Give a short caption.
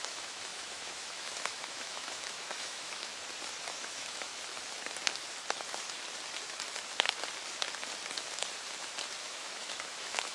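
Steady rain pattering on wet leaf litter, with scattered sharper drops striking close by.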